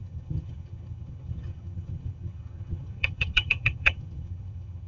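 A quick run of six sharp clicks, about seven a second, of the kind made at a computer desk, near the end. A few soft low thumps come before them, over a steady low hum.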